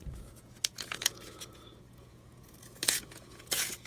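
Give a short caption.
Foil wrapper of a McDonald's Pokémon card pack being torn open and crinkled by hand. After a few faint clicks.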